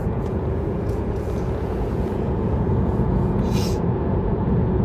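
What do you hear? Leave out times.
Steady road and engine rumble of a car being driven.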